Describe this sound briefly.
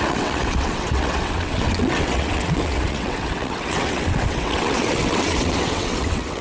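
Wind rumbling on a phone microphone over small sea waves lapping and splashing against rocks.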